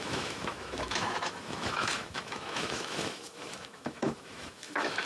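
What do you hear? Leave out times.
Handling noise on a workbench: a string of irregular clicks and knocks with light rustling as a multimeter and its test leads are moved into place.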